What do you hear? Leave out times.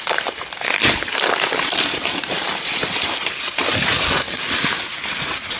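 Plastic bubble wrap crinkling and crackling as hands unwrap a jar from it: a continuous run of small crackles.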